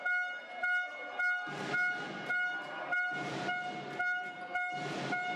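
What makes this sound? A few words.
crowd horn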